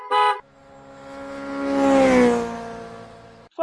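Two quick horn beeps, then a vehicle passes by: its steady pitched tone swells, drops in pitch as it goes past about two seconds in, and fades away. A voice begins right at the end.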